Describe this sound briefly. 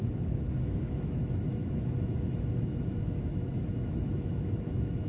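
Steady cabin noise of a jet airliner in flight, heard from a seat over the wing: an even, deep rush of engine and airflow with faint steady whining tones held above it.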